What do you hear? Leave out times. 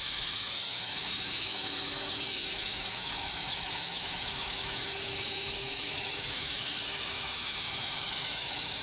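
Honey Bee King 3 electric RC helicopter hovering: the steady high whine of its electric motor and gears with the buzz of the main rotor, its pitch wavering up and down as the throttle is worked. Its chipped main blades are patched with scotch tape and balanced.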